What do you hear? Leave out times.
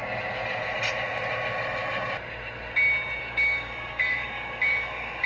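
Model railroad diesel locomotive sound running.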